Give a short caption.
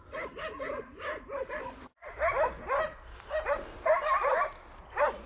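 Several hunting dogs barking rapidly, their barks overlapping, as they bay at a wild boar held in thick cover.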